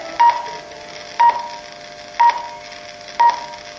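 Radio time signal marking the full hour: short beeps of about 1 kHz, one a second, four of them here, over faint steady tones.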